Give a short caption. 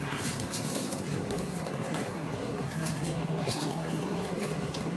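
Close-miked eating sounds: wet chewing and mouth clicks while fingers mix rice with mashed potato and flat-bean bhorta on a steel plate. The clicks come in an irregular string over a steady low hum.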